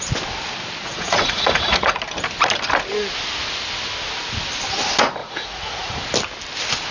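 Modified table fork, flattened and ground to a point, thrown point-first and striking a plywood target board: a series of sharp knocks and clicks, the loudest about four and a half seconds in.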